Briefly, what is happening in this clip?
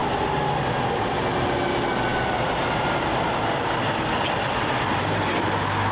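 Heavy diesel trucks driving past one after another: engines running and tyres rolling on the road. The engine note rises and fades with each truck, and the sound changes abruptly a few times.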